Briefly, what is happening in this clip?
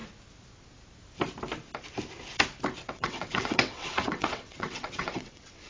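A bag rustling and crackling in irregular bursts as a cat moves and plays inside it, with a few sharper taps.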